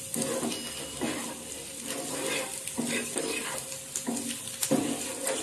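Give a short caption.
A wooden spatula stirring and scraping spice-coated boiled egg pieces around a nonstick frying pan, in many irregular strokes, with a light sizzle of frying underneath.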